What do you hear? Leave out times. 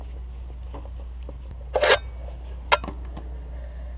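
A screwdriver working the screws of a Peugeot 406 HDi's plastic air filter housing lid: a few sharp clicks and knocks of tool on plastic.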